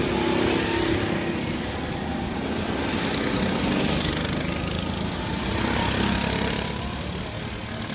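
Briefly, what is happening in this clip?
Go-kart engines running as several karts lap the track.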